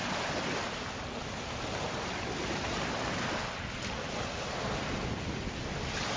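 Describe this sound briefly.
Wind buffeting the microphone over open water.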